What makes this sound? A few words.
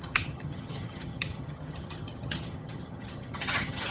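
tool handling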